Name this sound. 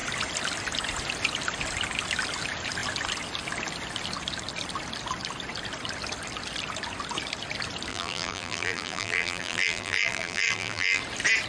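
mallard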